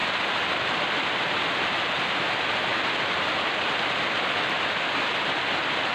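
Heavy tropical downpour: a steady hiss of rain falling on potted plants and wet paving.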